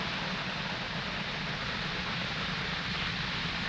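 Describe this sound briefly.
Falcon 9 first stage's nine Merlin 1D engines firing during ascent: a steady rushing rumble that slowly grows fainter.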